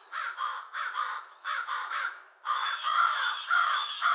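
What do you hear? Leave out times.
A group of crows cawing harshly, mobbing a great horned owl to drive it away.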